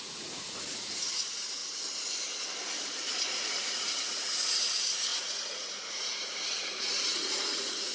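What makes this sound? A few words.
water spray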